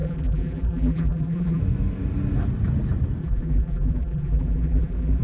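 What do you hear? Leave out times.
Car engine and tyre noise heard from inside the cabin while driving on a wet road: a steady low rumble, with scattered faint ticks.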